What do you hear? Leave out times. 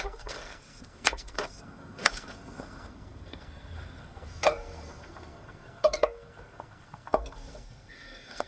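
Vegetable preparation: a hand peeler scraping potatoes.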